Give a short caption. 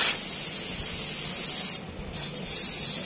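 R600 refrigerant gas hissing out of a refrigerator's copper line under pressure.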